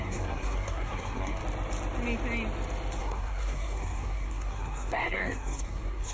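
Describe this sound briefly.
Tractor engine idling steadily.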